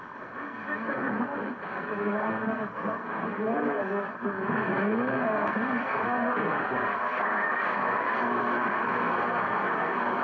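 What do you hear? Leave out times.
Hammarlund HQ-100A valve communications receiver being tuned across the band: a steady hiss of static, with snatches of garbled voices and wavering whistles drifting in and out as stations pass.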